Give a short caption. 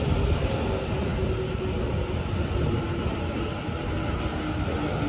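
Tobu 50050-series electric commuter train running along the platform: a steady rumble of wheels on rail.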